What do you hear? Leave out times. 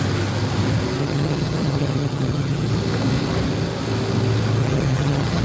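A boat's engine running steadily.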